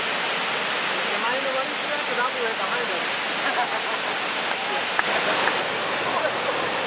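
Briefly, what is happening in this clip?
Steady loud rush of a large waterfall.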